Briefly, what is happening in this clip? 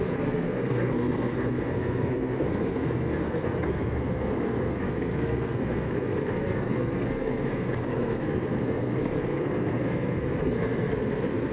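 Heavy engines of the L-CAT landing catamaran running steadily while its bow ramp is raised.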